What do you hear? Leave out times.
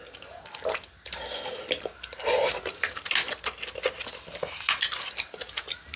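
Close-miked eating sounds: several loud slurps of cold buckwheat noodles and their broth from a bowl held to the mouth, with wet chewing between them.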